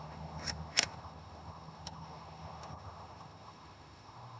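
A few light clicks and taps of small hand tools on the engine's oil filter cover bolts, the sharpest about a second in, over a faint low hum and a faint high chirping.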